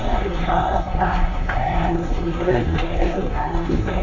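Speech: one person talking continuously, over a steady low background hum.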